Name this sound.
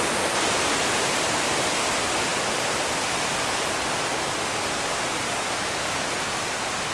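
waterfall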